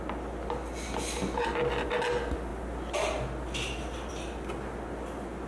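Scattered light taps, clicks and scrapes of children's play-dough tools against plastic trays, busiest about one and a half seconds in.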